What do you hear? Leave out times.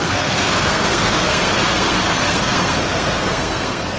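Typhoon Jebi's wind blowing in a steady loud rush.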